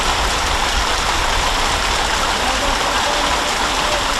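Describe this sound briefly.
Wind buffeting the microphone.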